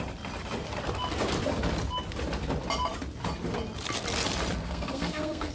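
Supermarket checkout ambience: a background hum of shoppers and movement, with two short checkout-scanner beeps about a second apart and a sharp knock about halfway through.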